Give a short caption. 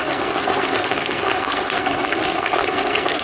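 Beef pieces and spice paste sizzling and bubbling in a large pot over a wood fire, a steady hiss with many small crackles.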